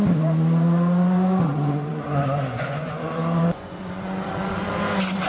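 Škoda Fabia rally car engines at high revs, the pitch holding and then stepping with gear changes as a car powers through a corner. After an abrupt cut about three and a half seconds in, a second car's engine grows louder as it approaches.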